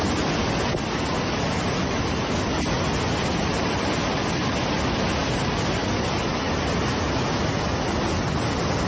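Floodwater churning over a dam spillway in a steady rush of noise, with a brief click about a second in.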